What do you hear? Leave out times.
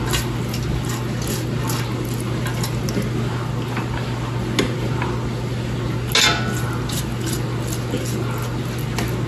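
Silicone pastry brush dabbing buffalo sauce onto chicken wings in a perforated air fryer basket and dipping into a small sauce dish: soft wet dabs and light clicks.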